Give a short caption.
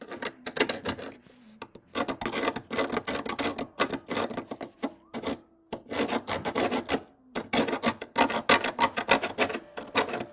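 Hand scraping or wire-brushing rusty metal in rapid back-and-forth strokes, in several bouts with short pauses between them.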